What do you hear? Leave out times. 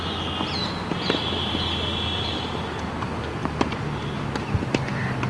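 Tennis balls struck by rackets in play on nearby courts: scattered sharp pocks.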